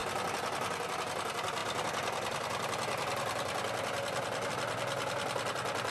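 Wilesco D32 model steam engine running steadily on live steam, its piston, crank and flywheel keeping up a fast, even mechanical beat.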